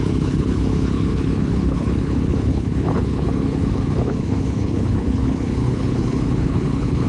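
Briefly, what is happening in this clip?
Motorcycle engine running under way, heard from the rider's seat.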